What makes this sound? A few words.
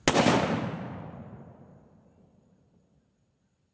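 revolver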